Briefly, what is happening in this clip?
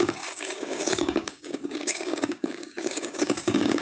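Close-up biting and chewing of a frozen ice sweet.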